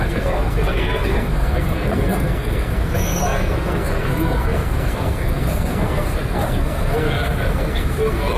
Guangzhou St., Wanhua Dist., Taipei City - in the square